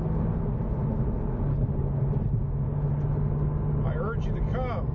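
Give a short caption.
The 2009 Corvette ZR1's supercharged 6.2-litre LS9 V8, heard from inside the cabin with road noise.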